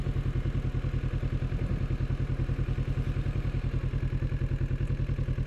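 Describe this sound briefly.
Kawasaki Z650 motorcycle engine running steadily at low revs while the bike rolls along a gravel dirt track.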